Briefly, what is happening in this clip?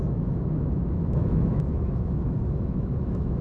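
Steady cabin roar of an Airbus A330-900neo on descent: engine and airflow noise heard from a window seat over the wing, with a few faint clicks.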